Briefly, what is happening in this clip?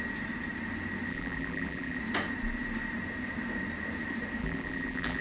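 Thermomix TM6 running at low stirring speed while heating, a steady hum with a thin high tone. Stainless steel bowls clank a few times.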